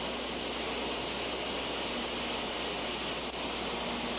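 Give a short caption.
Liquid jetting from a hand-held spray wand onto oily ground: a steady, unbroken hissing rush of spray, with a faint hum underneath.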